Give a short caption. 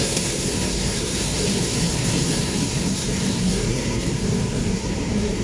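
Food sizzling on a hot teppanyaki griddle over the steady rush of the grill's extractor hood.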